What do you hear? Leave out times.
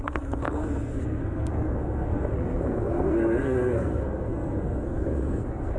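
Enduro dirt bike engine at full race effort, its pitch climbing and falling constantly as the throttle is worked and gears change.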